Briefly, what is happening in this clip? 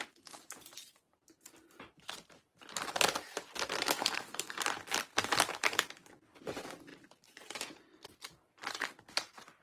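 Paper padded mailer being handled, with irregular crinkling, rustling and tearing sounds.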